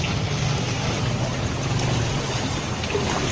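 Floodwater swishing and splashing around people's legs as they wade through a flooded street, over a steady low hum.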